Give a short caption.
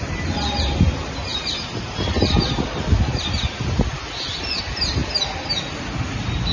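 Many small birds chirping and twittering over a steady low rumble of outdoor background noise.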